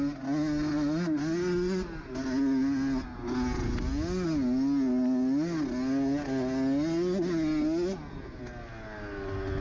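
Dirt bike engine being ridden, its pitch rising and falling over and over with the throttle. About eight seconds in the throttle eases off and the note falls away as the bike slows.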